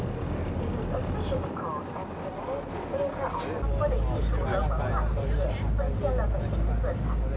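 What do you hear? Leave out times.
A steady low engine drone with people's voices over it. The drone changes pitch suddenly a few times.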